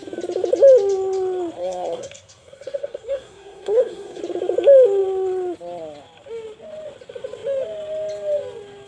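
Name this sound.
dove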